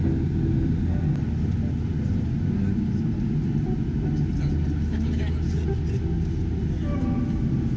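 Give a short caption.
Airliner cabin noise in flight: a loud, steady low rumble of jet engines and rushing air, with faint voices underneath.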